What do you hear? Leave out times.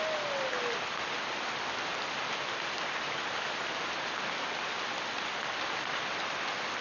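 Steady rain falling on jungle foliage, with scattered louder single drops.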